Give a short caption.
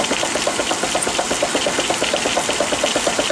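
Fleischmann 135/2 live steam engine running steadily, a fast, even mechanical beat.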